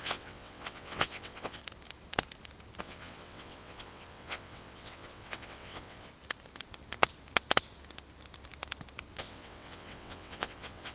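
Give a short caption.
Wood campfire crackling, with irregular sharp pops throughout.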